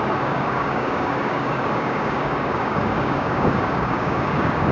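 Osaka subway train standing at the platform: a steady hum and hiss of the train and station, with the train's doors sliding shut about three and a half to four and a half seconds in. A steady tone starts shortly before the end.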